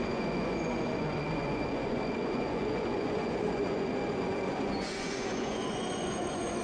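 An 81-740/741.1 'Rusich' metro train pulling in and braking to a stop. The whine of its electric traction motors slowly falls in pitch over steady wheel and running noise. A brief hiss comes about five seconds in.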